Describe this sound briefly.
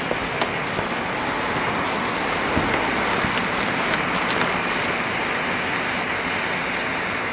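Potassium permanganate and sugar mixture burning in a small metal pan.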